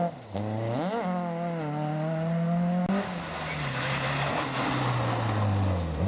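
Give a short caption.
Rally car engine revving hard on a gravel stage, its pitch climbing again and again through the gears and dropping back as the driver lifts and shifts, with the noise of tyres on the loose gravel swelling in between.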